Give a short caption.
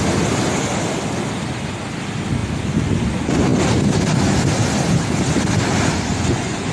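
Cyclone wind buffeting the microphone over heavy surf crashing against a concrete sea wall.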